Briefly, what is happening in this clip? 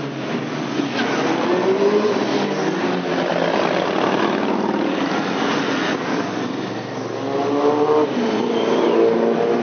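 A column of motorcycles, many of them cruisers, riding past one after another at parade pace. Each engine note rises as it comes near and drops as it goes by.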